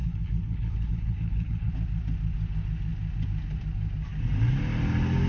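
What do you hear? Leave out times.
Off-road vehicle engine running at a low, steady idle.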